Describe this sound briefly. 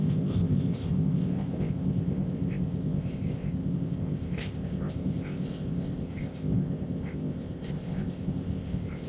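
Reformed gym chalk crumbling and crunching as it is squeezed and broken in the hands, with loose chalk powder rubbing between the fingers. Quiet, with many small scattered crackles over a steady low hum.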